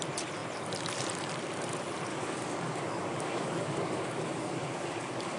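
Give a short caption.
Calm sea water washing and trickling among shore rocks and tide pools: a quiet, steady wash with scattered small splashes and drips.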